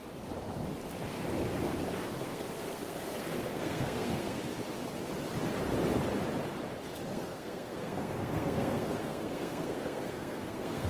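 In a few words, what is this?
wind and surf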